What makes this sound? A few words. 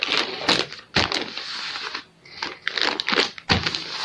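plastic packaging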